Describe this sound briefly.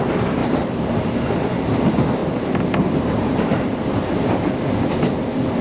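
Cabin noise inside a JR Kyushu KiHa 200 diesel railcar under way: a steady rumble of the running gear and wheels on the rails, with scattered sharp clicks.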